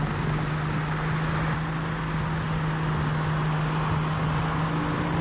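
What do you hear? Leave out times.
Engine drone and road noise inside a classic Mopar E-body muscle car cruising at steady freeway speed. A strong low hum holds one pitch throughout, under a steady rush of tyre and wind noise.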